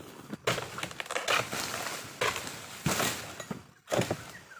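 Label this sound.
palm harvesting tool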